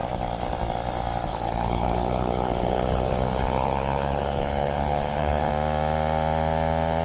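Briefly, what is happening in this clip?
80cc two-stroke motorized-bicycle engine running under way.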